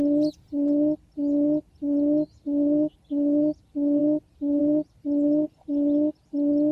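Recorded quail lure call played from a phone speaker: one low hooting note repeated evenly about twice a second, used to draw wild quail to the trap.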